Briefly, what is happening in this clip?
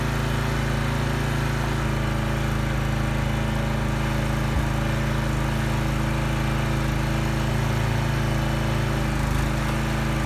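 Small gas engine of a Huskee hydraulic log splitter running steadily, its note shifting slightly a few times.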